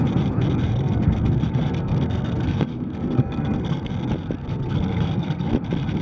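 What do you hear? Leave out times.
Steady rush of wind and road noise from a bicycle ridden along a road, with motor traffic in the mix.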